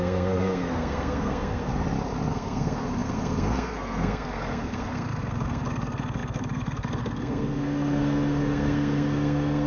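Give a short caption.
Vespa 50 Special scooter's small two-stroke single-cylinder engine running at a steady pitch under way.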